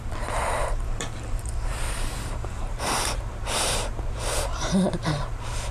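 Close-miked eating sounds: a fork or spoon clinks on a plate about half a second in, then a run of loud breaths through the nose and mouth while chewing a spoonful of fish and rice, with a short hum just before the end.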